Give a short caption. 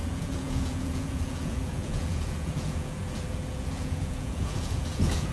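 Cabin noise aboard a moving 2018 Blue Bird Vision school bus: a steady low drone from the engine and road, with a faint steady hum. Sharp knocks and rattles from the body over bumps come now and then.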